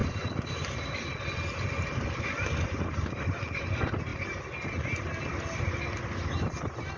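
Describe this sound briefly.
Steady rumble of a tour boat under way, with wind buffeting the microphone on the open deck. Passengers' voices are faint behind it.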